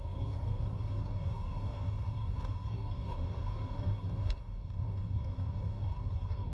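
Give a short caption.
Steady loud rumble of wind and road vibration picked up by a GoPro Hero4 mounted on a road bike climbing a hill.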